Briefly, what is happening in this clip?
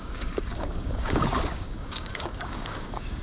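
Wind buffeting the action camera's microphone as a low rumble, over splashing stream water, with a few scattered small knocks and ticks.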